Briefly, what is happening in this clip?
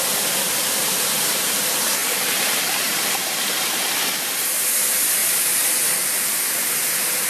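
Plastic recycling pelletizing line with a water-cutting system running: a steady machinery din of motors and rushing water, with a steady hum throughout.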